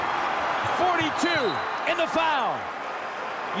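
Basketball arena crowd cheering loudly, with short high squeaks of sneakers on the hardwood court.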